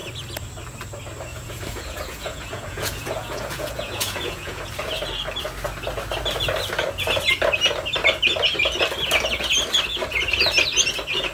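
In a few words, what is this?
chicks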